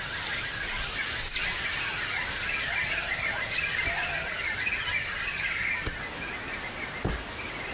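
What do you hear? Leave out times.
Outdoor nature ambience.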